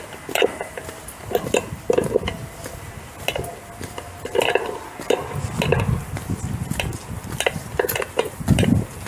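Irregular small clicks and knocks, a few a second: handling noise on a hand-held phone's microphone while walking.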